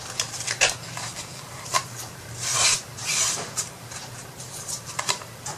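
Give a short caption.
Small paintbrush brushing and scraping along the edges of a painted MDF wooden frame, in short irregular swishes with light clicks and taps as the frame is turned in the hands.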